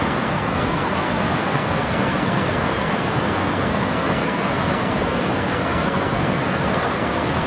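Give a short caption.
A mountain creek running high in flood, its whitewater rapids rushing in a steady, unbroken wash of noise.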